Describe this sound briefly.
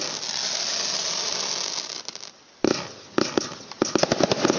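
Nuclear Shockwave 600-shot compound firework cake firing a rapid, dense barrage of shots and aerial bursts.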